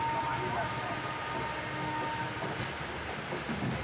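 Steady low rumble of a slowly moving Indian Railways train, heard from inside the coach, with a short knock near the end.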